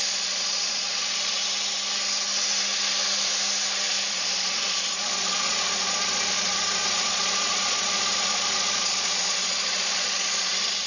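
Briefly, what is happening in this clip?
Belt grinder running with a steady motor hum while a steel knife blade is ground against the abrasive belt.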